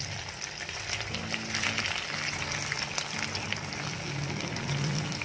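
Cabbage vadis deep-frying in hot oil in a kadhai: a steady sizzle with many small crackles and pops.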